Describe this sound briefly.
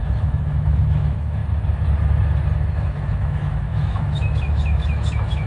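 Steady low outdoor rumble.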